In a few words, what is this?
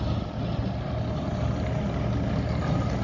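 skid steer loader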